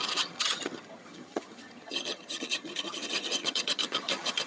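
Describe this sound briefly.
Hand sanding and scrubbing of metal bicycle parts with sandpaper: repeated rubbing and rasping strokes that come in runs with short pauses.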